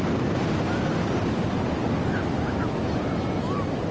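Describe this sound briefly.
Recorded ocean surf.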